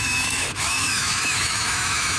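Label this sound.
RC excavator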